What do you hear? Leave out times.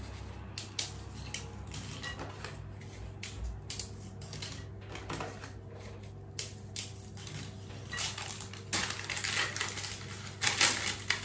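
Crisp biscuits being snapped into pieces by hand and dropping into a bowl.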